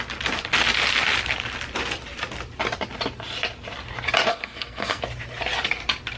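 Packaging crinkling and a paper label rustling as a new camera tripod is handled, with scattered sharp clicks and knocks from the tripod's plastic and metal parts.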